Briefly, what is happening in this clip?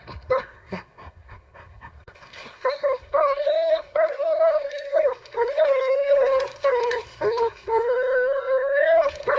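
German Shepherd whining and howling in long, wavering, high-pitched stretches, like a grumbling complaint.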